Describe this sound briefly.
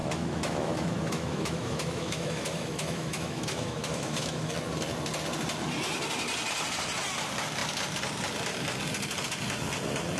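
Many small motorcycle engines running together in a packed group of bikes, a loud, continuous racket.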